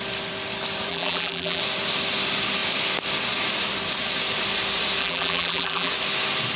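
Steady mechanical drone of running packaging machinery, a constant hum under an even rushing noise. A brief click about two and a half seconds in.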